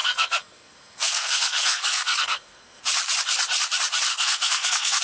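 A pet parrot making harsh, scratchy rasping sounds in three bursts of one to three seconds each, with short quiet gaps between.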